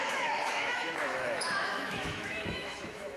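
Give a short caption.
Basketball game sounds in a school gym: a ball dribbled on the hardwood floor, short sneaker squeaks, and spectators' and players' voices echoing in the hall throughout.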